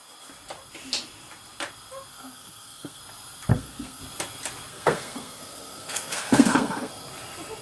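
Scattered sharp clicks and knocks from a frying pan and a plastic oil bottle being handled on a gas hob, over a faint steady hiss, with two louder rustling bursts near the end.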